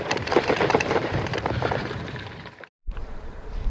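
Bicycle tyres crunching over a gravel track, a crackle of many small ticks that fades away over the first few seconds. After a brief gap, a loud steady low rumble takes over.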